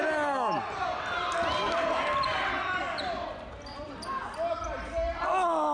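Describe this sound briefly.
A basketball being dribbled and bouncing on a gym's hardwood floor, with players' and spectators' voices and shouts carrying through the large hall.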